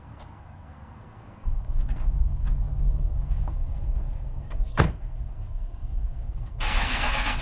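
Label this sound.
truck engine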